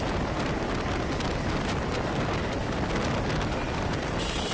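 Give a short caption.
Loud, steady wind buffeting the microphone, with the engine and road noise of a vehicle moving at speed underneath.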